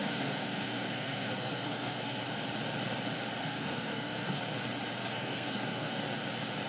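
Tecsun S-2200x shortwave receiver hissing with static as it is tuned across the 31-metre band between stations, with faint steady tones under the hiss. The high noise floor is the local noise that the listener says masks weaker signals.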